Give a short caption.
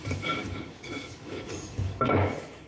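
Wooden rolling pin rolling out dumpling wrappers on a stone countertop.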